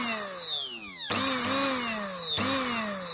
Sound effects > Vehicles
recorded at mobil phone
blender, machine, phone